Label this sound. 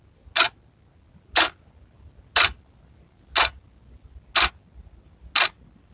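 clock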